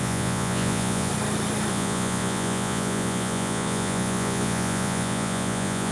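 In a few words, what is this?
vehicle engine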